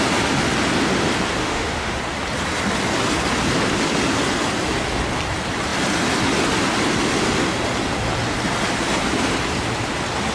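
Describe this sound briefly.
Steady rushing of wind and water.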